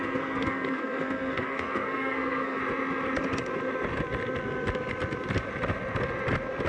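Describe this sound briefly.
The motor and gears of a scratch-built G scale garden railway tram running steadily, heard close up from on board: a steady whine with a dense rattle and clicking from the wheels on the track.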